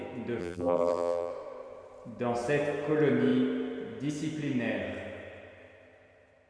Mettray, France - Cistern
Into a huge plastic cistern, I explain slowly the place history. As I especially like cistern and objetcs like that, I often speak into, in aim to play with the reverb effect. I'm absolutely not use with the plastic object, in fact here it's an agricultural fiberglass object. This one has a special tube and metal feeling. As it's quite sharp, it's not necessarily the one I prefer.
12 August 2017, 14:00